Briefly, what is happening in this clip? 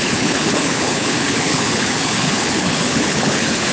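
Industrial apple washing machine running: air bubbles churning the water in the soaking tank and spray nozzles showering the fruit, over a steady low machine rumble.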